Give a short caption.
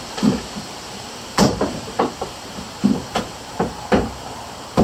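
Hammering on wood.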